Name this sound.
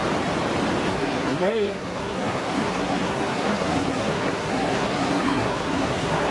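river rapids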